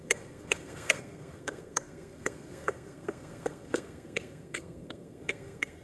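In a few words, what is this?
taps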